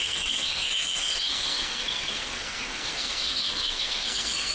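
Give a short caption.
Small birds chirping and twittering repeatedly in short high calls with quick rises and falls in pitch, over a faint steady hiss.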